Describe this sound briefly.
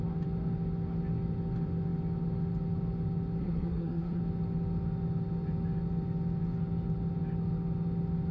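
Steady hum inside the cabin of an Airbus A319 standing at the gate, a constant drone with several unchanging tones and no rise or fall.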